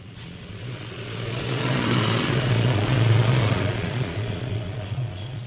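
A road vehicle passing by: engine and road noise that swells up, peaks about two and a half seconds in, then fades away.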